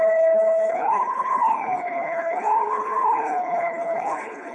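Siren of an East German Volkspolizei Lada police car, sounding loud through its roof-mounted horn loudspeakers: a steady tone for about a second, then two wails that each rise quickly and fall slowly, stopping shortly before the end.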